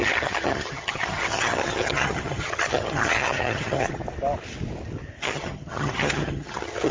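Irregular scraping and crunching of frozen soil and snow as a buried trap is dug out and pulled by hand, with boots shifting in the snow.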